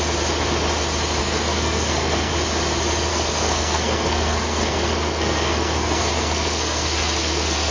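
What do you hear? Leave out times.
Log band-saw mill machinery running steadily with a loud low hum while a trembesi log is pushed into place on the carriage, not yet being cut.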